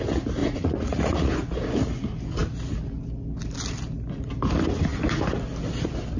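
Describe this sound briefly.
A measuring cup scooping and tipping flour into a plastic bag, with the bag crinkling.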